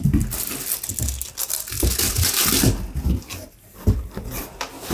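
Bubble wrap rustling and crinkling in irregular bursts as it is handled and pulled out of a cardboard box.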